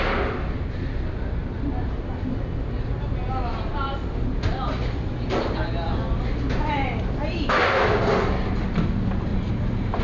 北斗大菜市場, Beidou Township - Walking in the old market
Walking in the old market, Traffic sound, sound of the birds, Most businesses have been resting